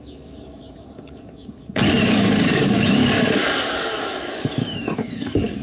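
Handheld electric drill starting about one and a half seconds in and running under load, its pitch falling as it slows. It stops briefly and starts again near the end.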